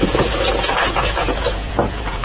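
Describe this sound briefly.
Paper flour bag rustling and crinkling as it is handled, in short, faint, scattered crackles.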